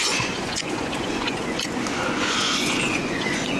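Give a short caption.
Close-up eating sounds: chewing and crunching of tandoor-roasted quail.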